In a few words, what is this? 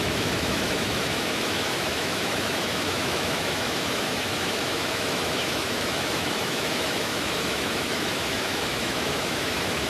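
rain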